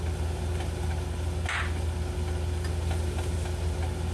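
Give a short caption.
Beef and broccoli cooking in a covered frying pan, sizzling softly under a glass lid.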